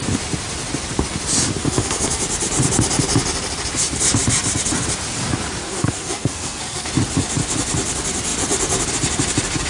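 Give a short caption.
Coloured pencil scratching on drawing paper in many short, quick strokes, coming in runs with brief pauses between them.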